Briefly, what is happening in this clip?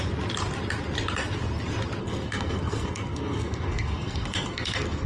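A Shih Tzu chewing a crunchy chicken-and-ginger dog treat: faint, irregular crunching clicks.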